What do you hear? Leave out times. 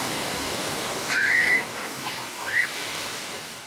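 Ocean surf washing up the beach: a steady rush of breaking waves and foam around the shallows.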